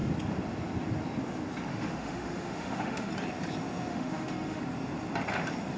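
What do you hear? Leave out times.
JCB 3DX backhoe loader's diesel engine running steadily under hydraulic load as the backhoe arm digs soil. Sharp metallic clanks from the bucket and arm linkage come a few times.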